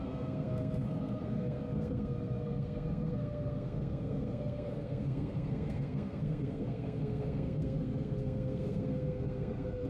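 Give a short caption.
Interior running noise of a Kawasaki Nippon Sharyo C751B metro car: a steady rumble of wheels and running gear under a motor whine whose several tones slowly fall in pitch, as the train eases its speed.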